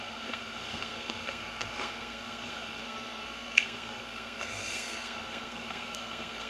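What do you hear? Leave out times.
A person eating grilled fish and rice by hand: scattered short clicks and smacks of chewing and of fingers picking food from a plate, about a dozen, over a steady electrical hum.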